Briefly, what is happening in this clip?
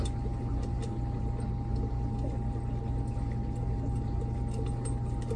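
Steady mechanical hum with a constant whine, the background of an engine room. A few faint light clicks sound over it as metal pump fittings are handled.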